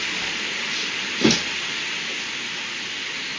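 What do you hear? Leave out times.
Downburst storm wind blowing hard through trees, a steady hiss of thrashing leaves.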